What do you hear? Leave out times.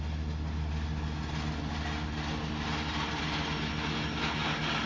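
A Boeing 777's twin jet engines roar as the airliner rolls down the runway.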